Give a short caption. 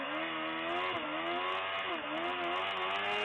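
Suzuki GSX-R 750's inline-four engine revving up and held at high, steady revs as the rear tyre spins on the asphalt in a burnout.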